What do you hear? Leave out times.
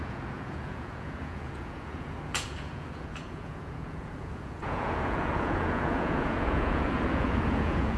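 Car engine and road traffic noise.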